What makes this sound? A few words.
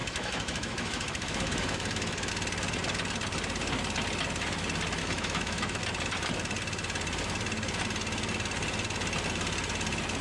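small engine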